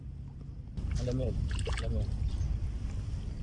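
A hooked fish splashing and thrashing at the water's surface as it is drawn in on a long pole rod, starting about half a second in with several sharp splashes. Short voice sounds come in among the splashes.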